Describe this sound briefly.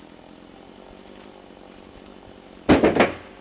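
Jonsered chainsaw running at idle, revved in two short loud bursts.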